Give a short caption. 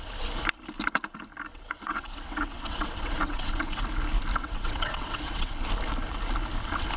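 Mountain bike riding over a leaf-strewn forest trail, heard from a camera on the bike or rider: a steady rolling rumble and rattle, with wind on the microphone.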